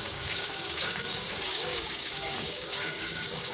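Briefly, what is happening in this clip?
Chicken pieces deep-frying in a pan of hot oil: a steady, high sizzle of bubbling fat.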